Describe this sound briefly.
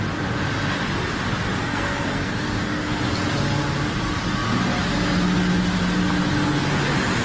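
Steady hum and whir of running industrial machinery in a machine shop.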